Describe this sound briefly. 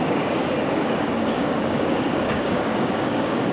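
Inside an R160A-1 subway car running on elevated track: a steady rumble and clatter of wheels on rail.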